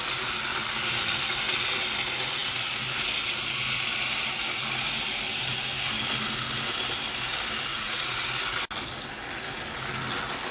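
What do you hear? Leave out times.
Battery-powered plastic toy train running on its track: its small motor and plastic gears whirring and rattling steadily.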